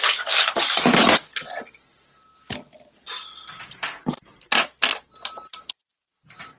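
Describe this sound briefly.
Handling noise from a clear plastic tackle box of small jig heads: clicks and knocks.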